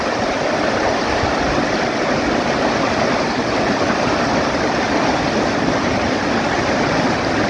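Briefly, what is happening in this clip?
Shallow river rushing steadily over rocks through white-water rapids.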